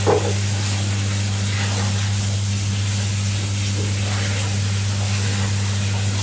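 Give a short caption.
A steady, loud low hum runs under everything.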